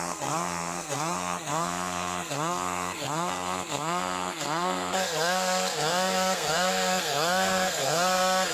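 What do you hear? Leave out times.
Two-stroke petrol chainsaw ripping a wooden board lengthwise, its engine pitch dipping under the load of the cut and picking back up over and over.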